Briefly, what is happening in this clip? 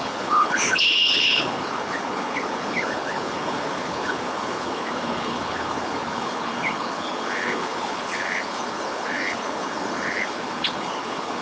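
Poultry calling.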